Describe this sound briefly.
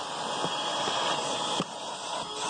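Vacuum cleaner running steadily, its crevice nozzle sucking along car carpet and seat rails under a seat; the motor's whine rises and fades as the nozzle is moved around.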